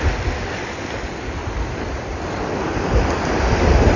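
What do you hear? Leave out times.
Water rushing and hissing along the hull of a sailing yacht driving through choppy seas, with wind buffeting the microphone as a low rumble.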